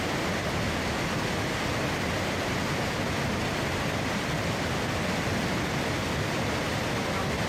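Tortum Waterfall, a tall fall of water down a rock cliff, pouring into its pool: a loud, steady rush of falling water heard from the base.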